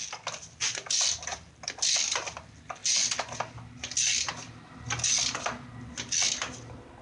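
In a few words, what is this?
ratchet wrench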